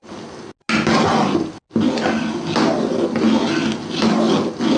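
A spoon stirring spiced chickpeas in a cooking pot, scraping and knocking against the pot, with a few sharp clinks. The sound is broken by two brief silent gaps about a second in and just under two seconds in.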